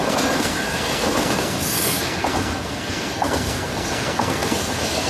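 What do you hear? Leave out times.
Double-stack intermodal freight train's container well cars rolling steadily past close by, steel wheels clicking over rail joints, with a faint, steady high squeal from the wheels.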